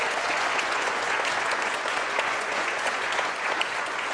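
Audience applauding: a dense patter of many hands clapping that starts to die away near the end.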